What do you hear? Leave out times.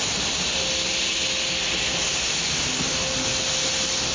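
DB class 012 steam locomotive venting steam with a steady hiss as it backs slowly along the track.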